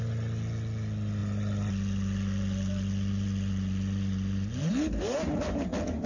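Lamborghini Aventador SV's naturally aspirated V12 idling steadily, then one sharp blip of the throttle near the end, followed by a burst of exhaust crackles and pops as the revs fall.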